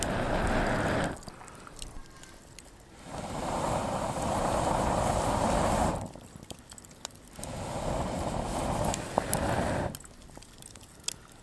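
Wood embers in a campfire pit crackling with scattered sharp pops, over a rushing noise that swells and fades away about every four seconds.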